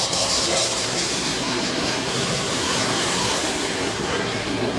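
Vintage tractor engines running as a procession of tractors drives past, with a David Brown 995 three-cylinder diesel passing close at the start and more tractors following. The engine hum is steady throughout.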